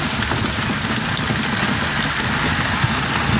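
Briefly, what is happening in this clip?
Steady rain falling, getting heavier, with scattered sharp ticks of single drops landing close by.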